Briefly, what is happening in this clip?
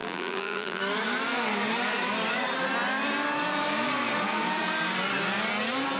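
Several radio-controlled model race cars lapping together, their small engines revving up and easing off continually, a dense buzzing of many overlapping rising and falling pitches.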